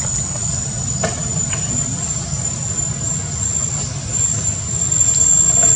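A steady, thin, high-pitched insect drone holds throughout over a low, even background rumble, with a few faint clicks.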